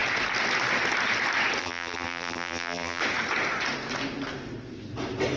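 Theatre audience applauding, the clapping fading away toward the end.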